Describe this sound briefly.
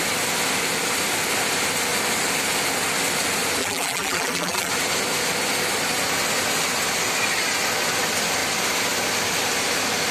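Steady road and engine noise of a vehicle driving at speed on a highway, with two short horn honks.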